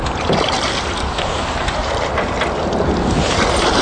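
Wind buffeting the microphone over a steady low rumble, with a single knock about half a second in. Toward the end, water splashes as a hooked pike thrashes at the surface and is scooped into a landing net beside the boat.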